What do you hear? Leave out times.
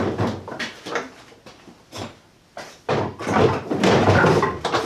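Hard plastic rolling tool box stack clattering and knocking as it is handled on the floor and hauled back upright after a drop test.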